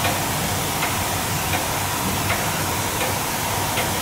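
Two-weight Vienna wall clock ticking faintly and evenly, about one tick every three-quarters of a second.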